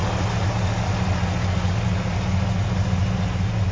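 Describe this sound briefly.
1965 Studebaker Daytona Sport's V8 engine idling steadily, with an even low rumble and no revving.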